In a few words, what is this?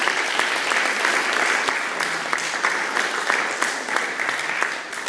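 applause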